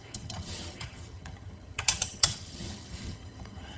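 A few keystrokes on a computer keyboard: separate short clicks spread over a few seconds, the loudest cluster about two seconds in.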